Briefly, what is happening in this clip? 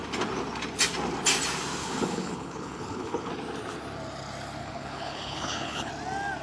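Concrete mixer truck's diesel engine running steadily under load as it manoeuvres.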